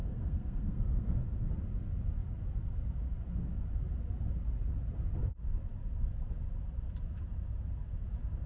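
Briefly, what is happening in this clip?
Running noise of a Keihan limited express heard from inside the car: a steady low rumble of wheels on rail.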